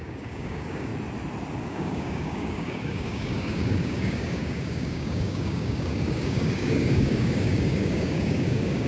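Ocean surf breaking and washing on a sand beach, with wind buffeting the microphone; the rush grows louder over the first few seconds and eases off near the end.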